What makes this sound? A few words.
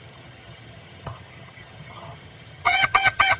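goose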